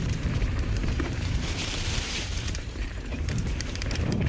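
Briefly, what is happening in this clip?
Mountain bike ridden fast down a dirt trail: steady tyre noise on the ground and constant clattering of the chain and frame over bumps, with heavy wind rumble on the action camera's microphone.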